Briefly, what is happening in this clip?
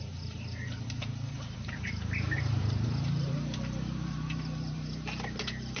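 Small birds chirping and twittering all around.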